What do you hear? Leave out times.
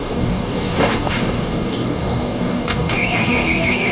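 Open-air pondside ambience with a few short clicks and knocks.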